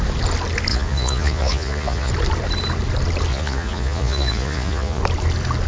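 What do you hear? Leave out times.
Water trickling and lapping around a kayak on a lake, with small splashes and clicks over a steady low rumble.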